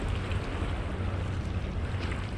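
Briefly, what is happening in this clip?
Wind rumbling on the microphone, with small waves washing against the rocks of a jetty.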